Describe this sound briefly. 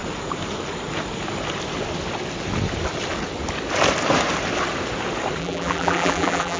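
Steady rushing of water pouring over a rocky spillway.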